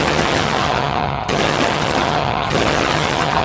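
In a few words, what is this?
rifle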